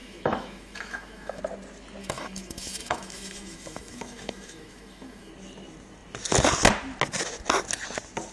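Handling sounds of a plastic pot and loose packing: light scattered clicks and rustles, then a louder cluster of knocks and rustling about two-thirds of the way through.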